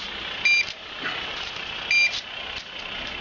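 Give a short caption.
Low-frequency pipeline-pig locator receiver beeping.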